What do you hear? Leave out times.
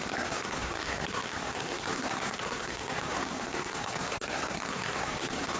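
Steady rain falling, a constant hiss of many small drop hits.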